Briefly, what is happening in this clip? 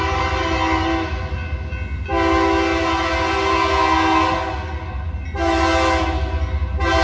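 Diesel locomotive's multi-chime air horn sounding a dozen or so blasts, mostly long with a few short, the train's warning for the grade crossing it is approaching. A steady low diesel rumble runs underneath as the locomotives draw near and pass.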